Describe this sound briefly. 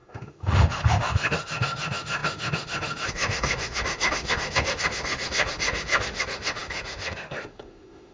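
Scattered knocks and clicks.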